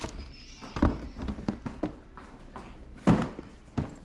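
Cardboard shoe boxes being handled and shifted in a stack, with several knocks and thumps of box against box, the loudest about three seconds in.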